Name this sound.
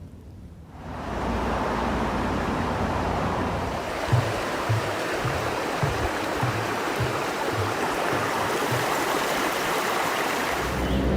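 footsteps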